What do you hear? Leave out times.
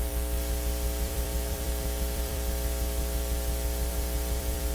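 Loud steady electrical mains hum and buzz, a low drone with a stack of steady overtones above it, pulsing quickly and evenly without change.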